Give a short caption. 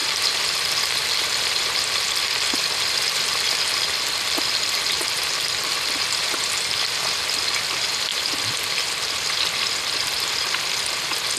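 Food sizzling in hot oil in a pan, a steady hiss with a few sharp pops.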